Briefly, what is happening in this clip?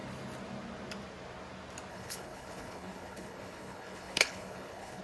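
Paper leaflets and the cardboard insert of a phone box being handled: a few sharp clicks and taps over a faint steady hum.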